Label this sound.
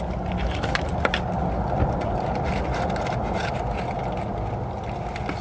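vehicle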